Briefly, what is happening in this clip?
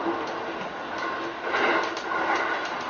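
E531 series electric commuter train running along the line, heard from inside the driver's cab.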